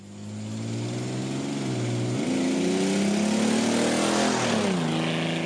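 Datsun 280ZX's L28 straight-six engine driving past under throttle, fading in at the start. The engine note climbs, drops sharply a couple of seconds in, then climbs and falls again near the end.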